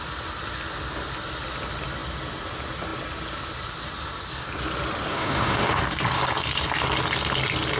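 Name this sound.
sponge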